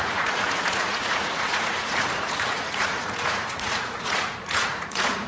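Concert audience applauding in a theatre hall; near the end the clapping turns into rhythmic clapping in unison, about three claps a second.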